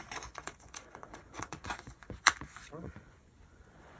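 Alphabet letter stickers being peeled off a paper sticker sheet and handled: faint, quick crackles and clicks, with one sharper click about two and a half seconds in.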